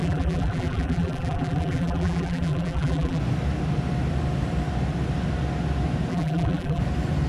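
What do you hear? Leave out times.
Steady low hum and rush of background noise with a faint constant tone, unchanging throughout; no distinct knocks or clanks stand out.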